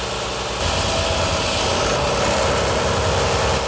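Volvo semi-truck running along the highway: a steady rumble of engine and tyre noise that grows a little louder about a second in as the truck comes closer.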